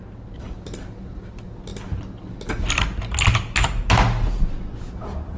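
Keystrokes on a computer keyboard: a handful of separate taps as a short word is typed, bunched together a little past the middle, with the loudest tap just after.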